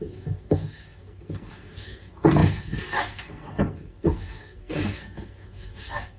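Hands rubbing and pressing sticker paper onto a painted wooden table top to smooth out air bubbles: irregular swishes of skin and fingernail on paper, with a few light knocks on the wood.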